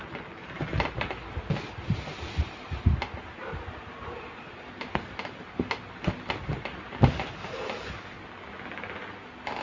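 Irregular small clicks, taps and rustles of hands working short lengths of yarn into fabric stretched on a rug canvas, with a few dull knocks against the frame.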